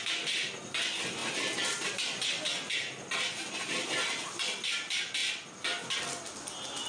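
Long metal spatula clanking and scraping against a large metal wok as noodles are stir-fried, in rapid, irregular strokes over a steady sizzle.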